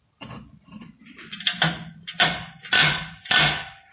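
Freshly cleaned and greased handbrake swivel lever on a van's rear brake, worked back and forth by hand and snapping back on its return spring: a few faint clicks, then four sharp metallic clicks about half a second apart. The mechanism now moves freely after being seized.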